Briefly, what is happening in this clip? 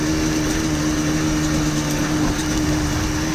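Trail motorcycle engine running at a steady pitch.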